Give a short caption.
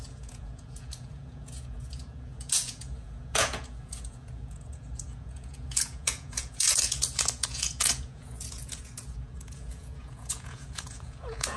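Taped plastic packaging of a PanPastel set being handled and unwrapped: irregular clusters of sharp clicks and crackles, with a steady low hum underneath.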